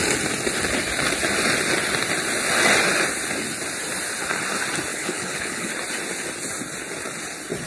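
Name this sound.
skis on snow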